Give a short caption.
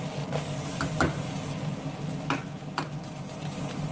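Shell-on shrimps sizzling as they fry in butter in a metal pan, with scattered clicks and scrapes as they are stirred.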